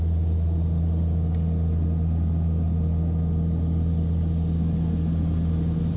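Steady low hum of an airliner's engines heard from inside the passenger cabin.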